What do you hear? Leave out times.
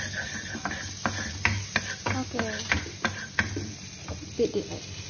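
Butter sizzling as it melts in a frying pan, stirred with a wooden spatula that scrapes and clicks against the pan.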